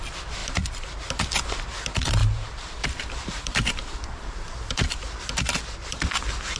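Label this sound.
shovel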